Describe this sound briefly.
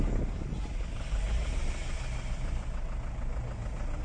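Engine and road noise heard inside a moving vehicle's cabin: a steady low rumble.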